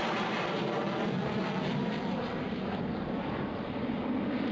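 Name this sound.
jet engine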